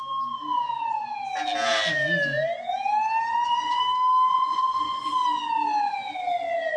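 Fire engine siren wailing, sliding slowly down and back up in pitch, about one full sweep every five seconds. A short burst of noise cuts in about one and a half seconds in.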